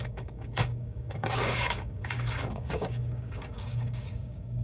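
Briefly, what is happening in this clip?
Sheet of patterned paper being cut on a paper trimmer and handled: two sharp clicks.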